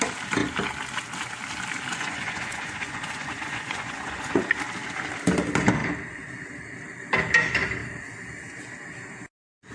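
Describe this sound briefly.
Butter rice boiling in a stainless steel pot, a steady bubbling hiss as the water cooks down and the rice starts to stick. A wooden spoon stirs it, knocking against the pot a few times.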